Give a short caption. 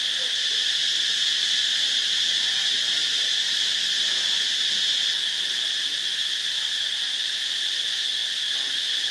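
A chorus of insects makes a steady, unbroken high-pitched buzz.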